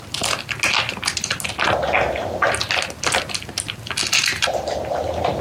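Soaked, softened white bar soap squeezed and crushed in lathered hands: wet squishing and crackling of soap mush and foam in quick, irregular squelches. About three-quarters of the way through it settles into a steadier soft fizz of lather.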